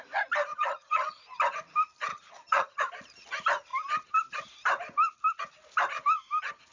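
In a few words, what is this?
dog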